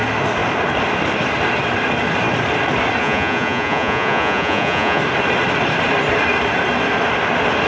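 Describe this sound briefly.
Long-distance passenger coaches rolling past close by at speed: a steady, loud rush of steel wheels on rail.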